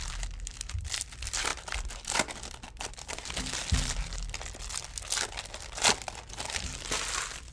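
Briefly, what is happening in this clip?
Trading-card pack wrappers being torn open and crinkled, with cards shuffled and stacked by hand: a long run of irregular crisp rustles and crackles.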